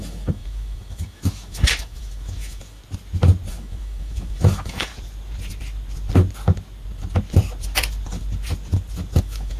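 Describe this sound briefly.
Leather being hand-stitched.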